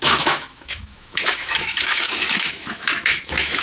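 Light plastic clicks, taps and knocks of the Tascam Porta One Ministudio's plastic case being handled and turned over: a brief cluster at the start, then a longer run of irregular clicks from about one and a half seconds in.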